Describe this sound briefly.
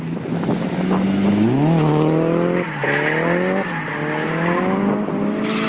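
Drift cars, among them a Nissan 180SX, a Toyota Verossa and a Toyota Chaser, sliding through corners: engines revving hard, rising and falling again and again, with tires squealing and skidding.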